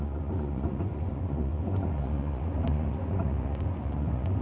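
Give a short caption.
Interior running noise of a passenger train at speed.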